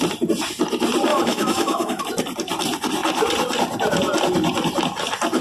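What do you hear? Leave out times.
Colored pencil shading rapidly back and forth on sketchbook paper: a faint, continuous scratching made of many quick strokes.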